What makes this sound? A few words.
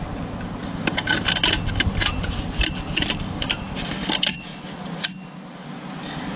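snap ring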